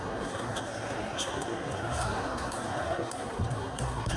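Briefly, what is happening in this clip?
Table tennis balls clicking sharply and irregularly off paddles and tables during a rally, over a steady murmur from the hall, with a few dull thumps.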